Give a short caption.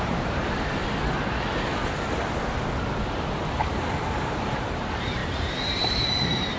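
Sea waves washing on a shore with wind, a steady rushing noise that swells now and then.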